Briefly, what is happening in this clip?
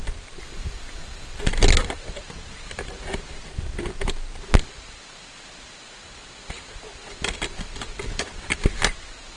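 Underwater sound picked up through a camera housing during a dive.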